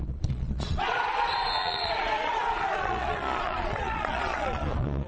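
A football is struck with a sharp thud about half a second in, followed by several voices of players and spectators shouting and calling over one another for a few seconds.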